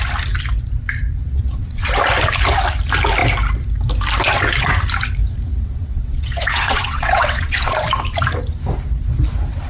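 Water sloshing and splashing in a plastic basin as a gloved hand swishes it, in three bouts of a couple of seconds each with quieter gaps between, mixing pine cleaner into the water until it turns cloudy.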